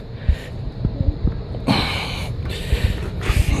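A man's breathing close to the microphone while straining to pull on the trailer's winch post: a short breath early on, then a long exhale lasting about two seconds, with a few faint knocks.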